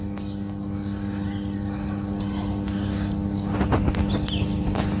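A steady low machine-like hum made of several held tones, with a few faint clicks and short high chirps about four seconds in.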